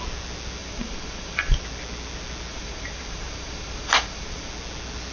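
Handling of small plastic accessories for a Nintendo Switch carrying case: a few faint clicks early, then one sharp click about four seconds in, followed by two softer ones.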